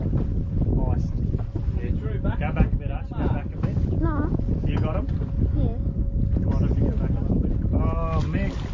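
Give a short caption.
Wind buffeting the microphone on an open boat at sea, a steady low rumble, with brief low mumbled voices over it.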